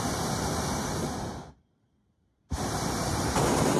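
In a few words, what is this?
balloon burner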